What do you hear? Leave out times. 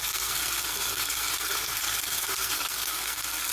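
Garlic fried rice and mushrooms sizzling steadily in butter in a frying pan on a gas burner.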